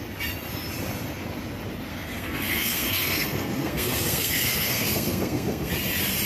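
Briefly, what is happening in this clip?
Freight cars of a Norfolk Southern mixed freight train rolling past at close range, with a continuous rumble of wheels on rail. A high squeal from the wheels comes and goes over and over.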